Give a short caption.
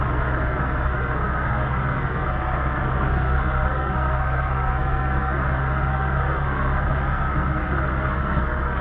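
Car engine running and tyres on a wet road, heard from inside the cabin while driving, the engine note slowly rising in the first part.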